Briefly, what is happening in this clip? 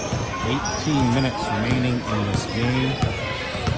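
Basketball dribbled on a gym floor, with players and spectators calling out across a large gym.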